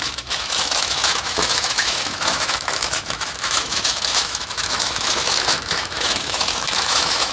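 Clear plastic cover film on a diamond painting canvas crinkling and crackling continuously as a hand presses and smooths the canvas flat.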